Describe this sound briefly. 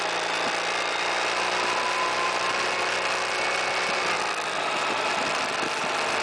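Suzuki Burgman 650 maxi-scooter's parallel-twin engine running on the move, its pitch rising and falling several times as the bike speeds up and slows. A steady rush of wind and road noise runs underneath.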